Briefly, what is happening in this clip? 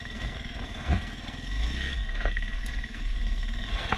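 Dirt bike engines running.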